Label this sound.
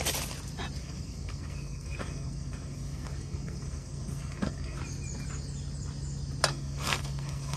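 cookware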